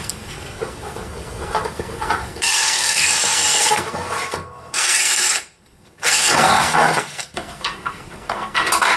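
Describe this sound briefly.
Hand tools working bolts and nuts on a steel jerry can: many sharp metallic clicks and knocks.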